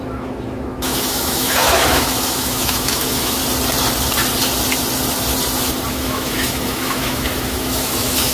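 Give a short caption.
Spoons scooping cobbler and knocking against a baking pan and a ceramic bowl: scattered clinks and scrapes.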